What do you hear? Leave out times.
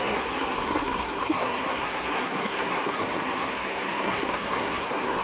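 A river flowing steadily: an even, continuous rush of water.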